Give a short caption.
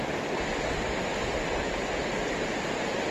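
Steady rush of a shallow river flowing over a stony bed.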